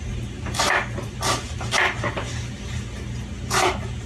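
Kitchen knife slicing through lemongrass stalks onto a wooden cutting board: about five crisp chops at an uneven pace.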